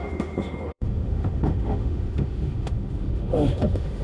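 Low steady rumble of a car heard from inside its cabin, with a few light clicks and a short burst of voice near the end. The first second is room noise with a faint steady high tone, which cuts off abruptly.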